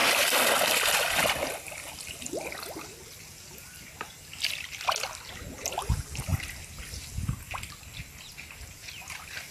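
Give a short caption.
Shallow muddy water sloshing and splashing as a person wades and gropes through it by hand, in several separate bursts.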